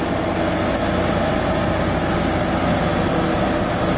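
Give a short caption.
Diesel engine of a track-maintenance motor car running steadily as it pushes a rake of chiki rail-carrying flat wagons along the track.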